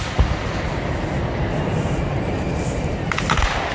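Aerial fireworks display: a single low boom about half a second in, over a steady low rumble, then a quick run of sharp cracks near the end.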